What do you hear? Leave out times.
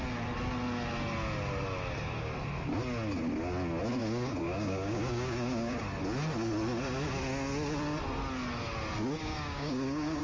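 KTM SX 250 two-stroke motocross engine heard close up from the bike itself, revving hard and dropping back over and over as the rider accelerates, shifts and rolls off around the track.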